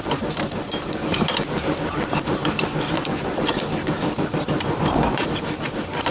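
Hex key clicking and rattling in a bicycle crank bolt as the crank arm is fitted and tightened: a string of small, irregular metallic clicks, the sharpest about five seconds in.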